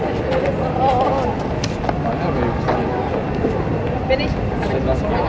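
Busy pedestrian street ambience: passers-by talking in snatches over a steady city background hum, with scattered light clicks.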